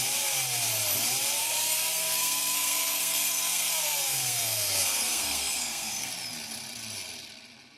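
Angle grinder fitted with a studded carbide shaping disc, switched on and running free with no workpiece. It spins up to a high steady whine with a hiss, its pitch dipping once about half a second in, then is switched off and winds down with falling pitch until it stops.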